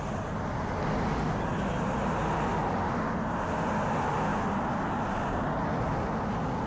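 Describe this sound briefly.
A stream of cars passing close by on the road, the noise swelling several times as vehicles go past, over a steady low engine hum.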